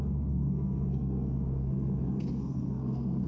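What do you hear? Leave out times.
Nissan Fuga 350GT's 3.5-litre V6 and tyres heard from inside the cabin while cruising on a wet road: a steady low drone and rumble whose pitch shifts a few times as the speed changes.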